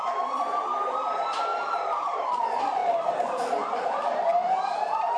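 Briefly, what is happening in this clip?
Emergency-vehicle siren: a slow wail that rises, falls and rises again.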